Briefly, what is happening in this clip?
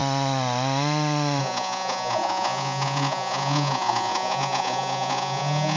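Solo by AL-KO 652 two-stroke petrol chainsaw running at full throttle while cutting through a thick log.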